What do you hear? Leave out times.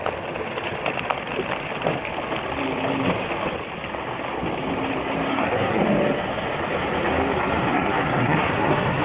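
Heavy truck engine working hard as the truck churns through slush and icy water, its pitch rising and falling with the throttle.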